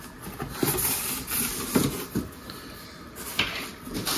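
Gift packaging being handled and opened: rustling, with a few sharp knocks and taps.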